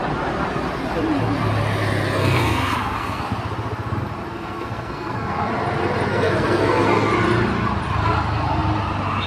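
Street traffic: cars passing and engines running, a steady rumble that swells and fades.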